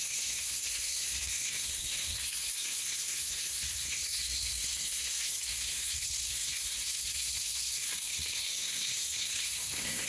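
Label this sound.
water tap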